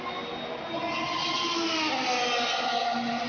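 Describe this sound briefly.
Formula 1 cars' turbocharged V6 engines running on the circuit, several engine notes rising and falling in pitch as they rev and pass.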